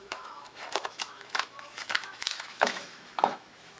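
Cardboard and plastic phone packaging being handled: a run of irregular clicks, scrapes and rustles as the inner tray and paper inserts are lifted out of the box.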